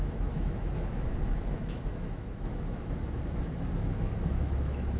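Low, steady background rumble with a single faint click about two seconds in; the rumble grows louder near the end.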